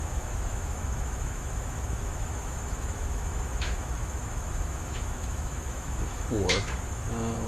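Steady, high-pitched drone of insects in the surrounding woods, with a few faint light clicks.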